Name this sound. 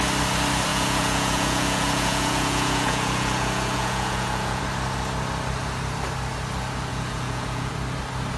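pressure washer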